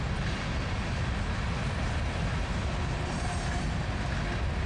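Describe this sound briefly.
Freight train cars rolling past, a steady, loud rumble of steel wheels on rail with a few faint, brief wheel squeals now and then.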